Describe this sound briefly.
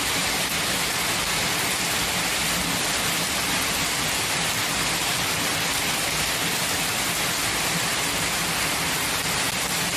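Steady heavy rain falling: an even, unbroken hiss.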